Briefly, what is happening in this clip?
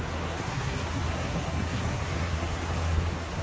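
Steady low rumble and hiss of wind buffeting the microphone over open water, with no distinct splashes or strokes standing out.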